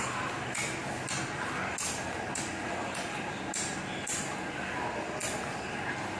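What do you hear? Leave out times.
Crisp raw fruit being chewed with the mouth closed: about ten faint, sharp crunches at irregular intervals.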